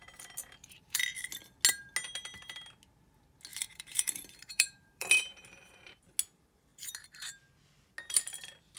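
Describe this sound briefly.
Small metal parts of a disassembled Abu Garcia Ambassadeur 5500 DA baitcasting reel clinking and tapping against each other and their container while being cleaned. The clicks come irregularly, and some ring briefly.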